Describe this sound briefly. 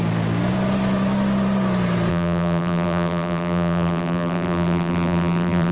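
Lamborghini Aventador SVJ's V12 idling, its note shifting slightly now and then.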